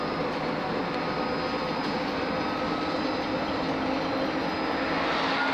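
Inside a Škoda 31Tr trolleybus on the move: the steady running noise of the electric drive and rolling wheels, with several faint steady whine tones over it. Near the end it briefly grows louder for about half a second.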